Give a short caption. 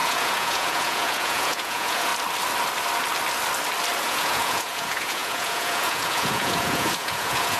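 Heavy rain pouring down on a road and paddy fields, a dense steady hiss of downpour.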